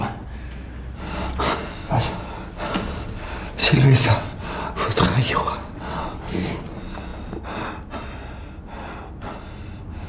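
A person's breathing, with repeated gasps and short voiced sounds at irregular intervals, the loudest about three and a half seconds in.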